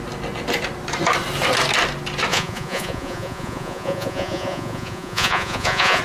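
Hobby-knife blade cutting and scraping along thin FEP plastic film stretched on a resin-printer vat frame: a scatter of small, irregular clicks and scratchy scrapes.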